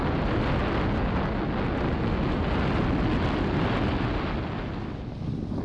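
Loud wind buffeting a GoPro Hero7 Black's microphone during a snowboard run, mixed with the board sliding over packed snow. The rush eases briefly about five seconds in, then picks up again.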